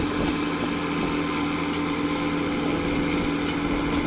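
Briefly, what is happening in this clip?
Farm tractor's diesel engine running steadily under load as it pulls a rear-mounted cable-laying plough through the ground: a constant engine drone.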